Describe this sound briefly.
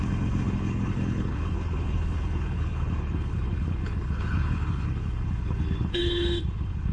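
Harley-Davidson Forty-Eight's air-cooled V-twin running under way.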